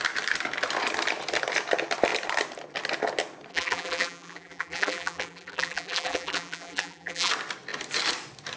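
Printed kraft wrapping paper crinkling and crackling as a parcel is unfolded and peeled open by hand, in a busy run of rustles with a few short pauses.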